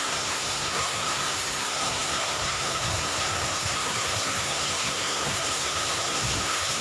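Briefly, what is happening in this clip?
Waterfall pouring down rock into a pool: a steady rushing and splashing of falling water, even throughout.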